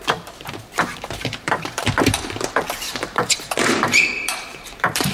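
Table tennis rally: the celluloid ball clicking back and forth off paddles and the table in a quick run of sharp taps, with a brief high squeak about three and a half seconds in. The sound cuts off suddenly at the end.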